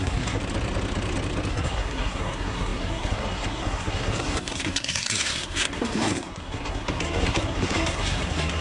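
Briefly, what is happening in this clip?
Universal U445 DT tractor's diesel engine running steadily as it drives a tractor-mounted log splitter. Wood cracks and splits several times as logs are forced apart on the splitter.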